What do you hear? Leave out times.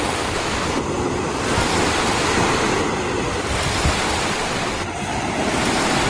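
Surf on a sandy beach: small waves breaking and washing up the shore in a steady rush.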